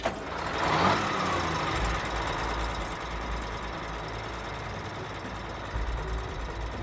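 Big-rig truck diesel engine started with the key: a click of the ignition, then the engine cranks and catches with a surge of noise. It settles into a steady low-pitched running and gets louder again about five and a half seconds in.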